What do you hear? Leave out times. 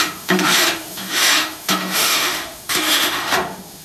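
Hand griddle scraper pushed in about ten rough strokes across the hot, wet steel top of a Blackstone griddle, scraping off food residue that water has steamed loose.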